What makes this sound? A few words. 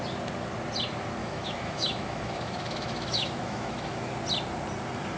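bird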